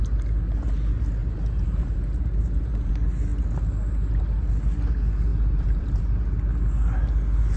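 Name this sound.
boat engine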